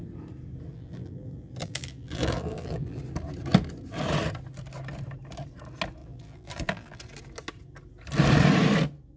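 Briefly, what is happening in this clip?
Plastic parts of a toy remote-control excavator being handled and taken apart: scattered clicks, knocks and scrapes.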